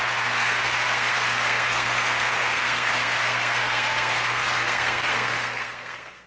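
A theatre audience applauding steadily, a dense clatter of many hands that fades out about six seconds in.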